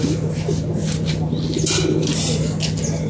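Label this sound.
dove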